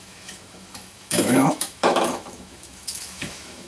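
Small metallic clicks and ticks of a fly-tying whip-finish tool being worked around the thread at the hook eye. Two short bursts of a man's voice come in the middle.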